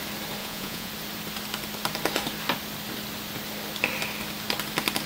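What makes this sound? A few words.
tapping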